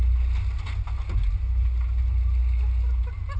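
Steady low rumble of a small fishing boat on the water. Near the end come a few short rising-and-falling cries.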